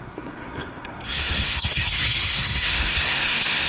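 Cordless drill starting up about a second in and running steadily with a high whine as it bores a hole through the steel base angle.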